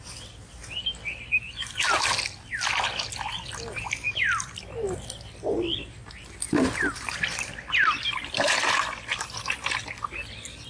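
Water splashing and sloshing as a hooked fish is struck and lifted out of a pond, with a sharp knock about six and a half seconds in, the loudest sound. Short falling bird chirps come and go throughout.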